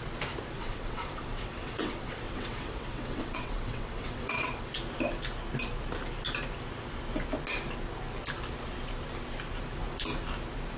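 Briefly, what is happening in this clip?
Cutlery clinking against plates as people eat.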